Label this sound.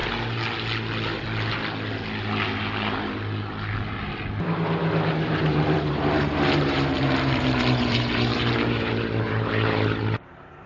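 aircraft engine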